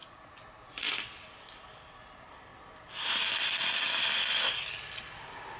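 AceVape Bomb Cat dripper firing during a draw: the coil sizzling and air hissing through the airflow slots, a steady hiss of about a second and a half in the second half. A couple of short clicks come about a second in.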